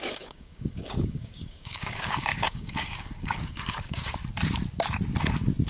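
Wooden pestle knocking and pounding in a mortar, working a wet chilli sauce, in a run of uneven knocks, two or three a second.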